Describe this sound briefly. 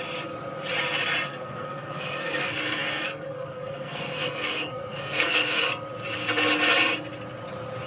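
A hand-held turning tool shaving the surface of a large log spinning on a lathe.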